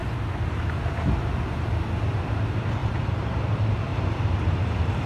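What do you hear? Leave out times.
GEK-class diesel-electric locomotive passing.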